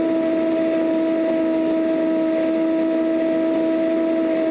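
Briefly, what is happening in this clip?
Cessna 172N single-engine light aircraft in steady cruise: the four-cylinder Lycoming engine and propeller drone on a strong, unchanging hum, with rushing airflow noise over the camera mounted outside under the wing.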